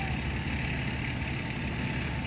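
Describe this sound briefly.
Fire engines idling at the scene.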